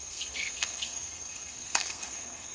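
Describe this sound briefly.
Tropical forest ambience.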